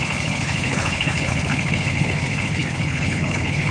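An engine idling steadily with a fine even pulse, alongside a steady high-pitched buzz.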